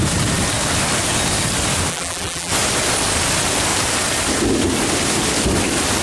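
Heavy thunderstorm rain pouring down in a steady hiss, blown sideways by the wind. Low rumbles of thunder rise just after the start and again about four and a half seconds in.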